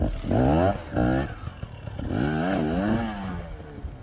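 Two-stroke dirt bike engine revving in two bursts of throttle, the pitch rising and falling, the second burst about two seconds in.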